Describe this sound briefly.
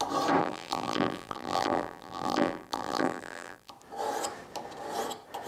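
Diamond file of a Leatherman Wave multi-tool scraping back and forth across the cutting edge of a steel auger bit, putting an edge back on the dulled bit.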